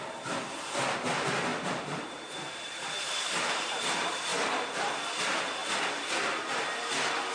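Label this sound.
steam locomotive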